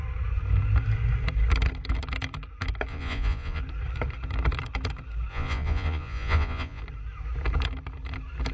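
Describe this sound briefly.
Traxxas Stampede 2WD RC monster truck driving, heard from a GoPro mounted on the truck.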